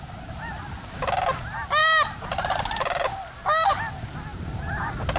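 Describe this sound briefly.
Sandhill cranes calling.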